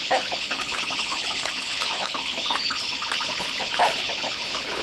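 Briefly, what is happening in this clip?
Crisp clicks and crackles of fresh green leaves being folded around a cake and pierced with a thin bamboo pin. The handling sounds come over a steady high-pitched hiss.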